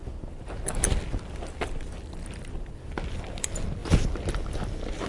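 Body-worn camera handling noise: clothing rubbing and rustling against the microphone as the wearer moves, with a few sharp knocks and steps scattered through.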